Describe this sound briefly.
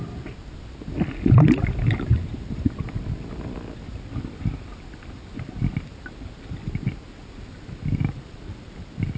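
Muffled underwater sound of a diver swimming with a speargun: irregular low thumps and rumbles of moving water, heard underwater.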